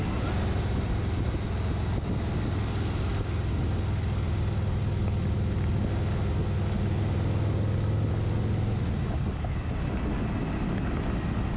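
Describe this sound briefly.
Harley-Davidson motorcycle running on the road, a steady low engine drone mixed with wind noise.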